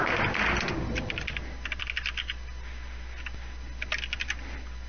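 Typing on a computer keyboard: quiet keystroke clicks in a few short runs with pauses between them.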